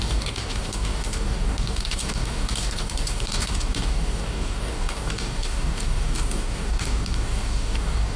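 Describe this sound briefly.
Typing on a computer keyboard: a run of irregular keystroke clicks, some louder than others, over a low steady hum.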